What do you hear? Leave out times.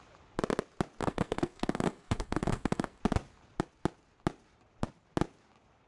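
Professional fireworks display: aerial shells bursting with sharp bangs.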